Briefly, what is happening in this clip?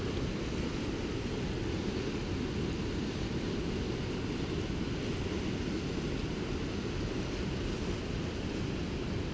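Whitewater river rapids rushing close by: a loud, deep, steady rush of churning water that does not let up.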